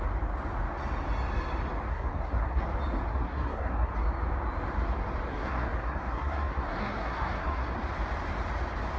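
VIA Rail passenger train approaching in the distance: a steady, even rumble that does not rise or fall noticeably. Wind buffets the microphone throughout.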